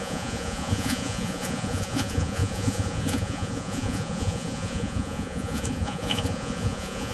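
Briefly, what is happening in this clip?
A steady low hum with a faint buzz, from some running machine, with a few faint clicks.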